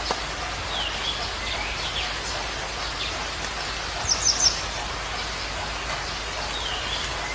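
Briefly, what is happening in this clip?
Steady hiss of rain and running stream water with songbirds.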